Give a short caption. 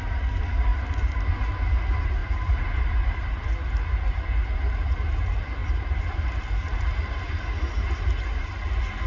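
Airbus A350-1000's twin Rolls-Royce Trent XWB turbofans at takeoff thrust during the takeoff roll.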